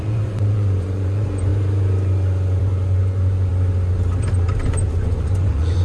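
Off-road vehicle engine running steadily with a low drone, with a few light clicks about halfway through.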